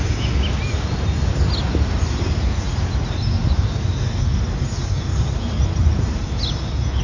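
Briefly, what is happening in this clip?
A steady low rumble of outdoor noise, with a few short bird chirps scattered through it.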